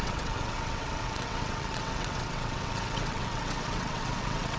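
Motorcycle engine running steadily while riding along, with a steady high-pitched whine above it.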